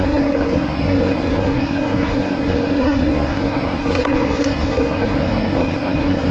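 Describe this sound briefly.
A steady mechanical hum holding a few fixed pitches.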